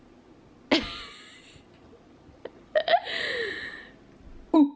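A baby's breathy squeals and sputters into a plastic water bottle held to his mouth, two short noisy bursts a couple of seconds apart. Near the end comes a quick run of short voiced hoots, about four a second.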